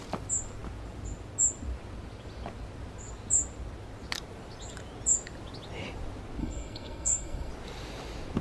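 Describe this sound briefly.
Scattered knocks and clatter of kitchen work with pots and utensils.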